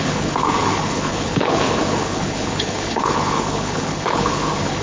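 Tennis ball struck by rackets in a baseline rally: four sharp hits about a second apart, each with a short ring from the strings.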